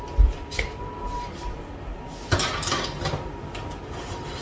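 Oven door and metal baking sheet being handled as a tray goes into the oven: a knock about half a second in, then a longer clatter about two and a half seconds in.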